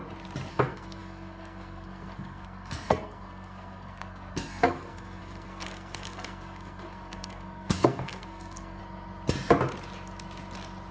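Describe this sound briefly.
Semi-automatic coffee valve applicator machine running with a steady hum.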